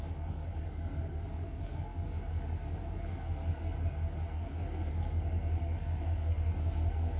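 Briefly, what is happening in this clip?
CN diesel locomotive 4790 approaching, its engine's low drone growing steadily louder.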